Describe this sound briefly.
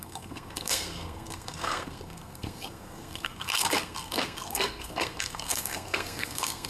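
Close-miked chewing and biting into a barbacoa burrito, with irregular sharp mouth clicks and smacks throughout.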